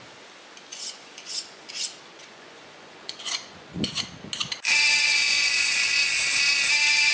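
Light metal clinks and scrapes of tongs and poker in a charcoal forge, about a dozen short sharp clicks over the first five seconds. Then a loud, steady, high-pitched hum made of several held tones starts abruptly and continues.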